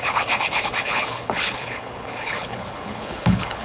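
Fine tip of a liquid glue bottle scrubbed quickly back and forth over the back of a small piece of card stock, a faint, fast scratching that stops about one and a half seconds in. A soft knock follows near the end.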